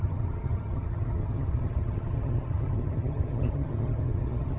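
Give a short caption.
Box truck engine idling at low revs in reverse as the truck is backed slowly into a parking space: a steady low drone heard from inside the cab.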